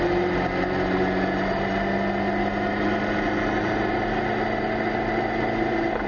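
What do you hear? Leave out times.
Engine of a Locost Lotus Seven–style club race car heard from the open cockpit, running hard at full throttle on track.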